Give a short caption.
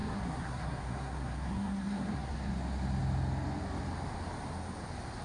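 Steady road traffic with heavy diesel trucks driving past.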